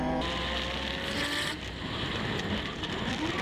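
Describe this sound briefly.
Nissan S15 Silvia drift car's turbocharged RB engine revving up and down hard through a drift, heard on board.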